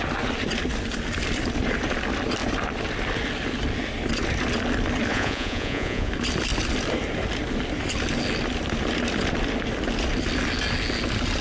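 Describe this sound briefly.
Mountain bike riding fast down rocky singletrack: a steady rush and low rumble of wind and tyres, with frequent small rattles and knocks from the bike over rocks and roots.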